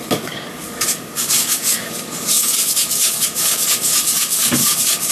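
Plastic seasoning shaker shaken over a raw beef roast, the dry seasoning rattling in quick rhythmic shakes, several a second, that start about a second in and grow stronger. A soft knock comes near the start and another near the end.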